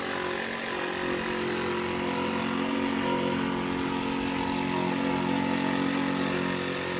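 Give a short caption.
Makita 18V cordless jigsaw running as it cuts around a hole in a black plastic waste-water tank, widening it by a couple of millimetres for a hatch. The motor hums steadily.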